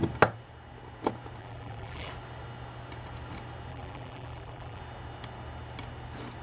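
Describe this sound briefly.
Hard panels and small screws of a Raspberry Pi cluster case knocking and clicking as they are handled on a table.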